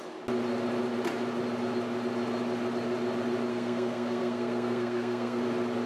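Precision Matthews PM1236T metal lathe running at steady speed with its spindle turning titanium bar stock, giving a steady hum. A short faint tick sounds a little over a second in.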